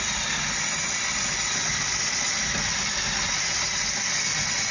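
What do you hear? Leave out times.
Motor-driven LEGO Technic plastic gear trains and linkages running steadily, giving a continuous whir with a high-pitched whine.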